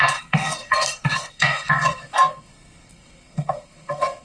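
Spatula stirring urad dal and chana dal roasting in a little oil in a nonstick frying pan, about two scraping strokes a second. After a pause the strokes come again near the end, fainter and spaced out.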